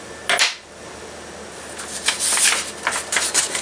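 A sheet of printer paper rustling and sliding as it is picked up and laid flat over a whiteboard, after a short click about half a second in.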